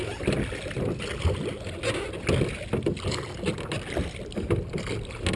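A small metal jon boat being rowed: oars dipping and pulling through the water, with splashing and lapping at the hull and irregular knocks from the oars.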